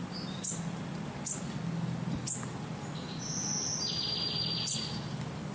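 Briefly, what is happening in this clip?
Birdsong.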